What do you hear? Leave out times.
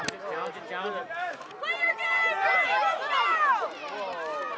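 Spectators shouting and calling out at a soccer match, several high voices overlapping.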